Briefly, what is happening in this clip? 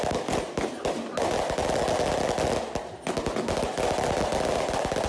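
Firecrackers going off in long rapid strings, a dense continuous crackle of bangs with a few brief lulls.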